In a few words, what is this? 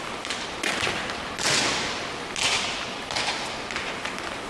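volleyball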